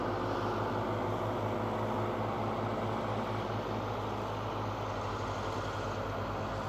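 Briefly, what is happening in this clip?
Cold planer's diesel engine running steadily under load.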